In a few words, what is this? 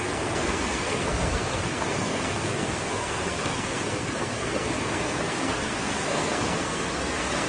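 rushing water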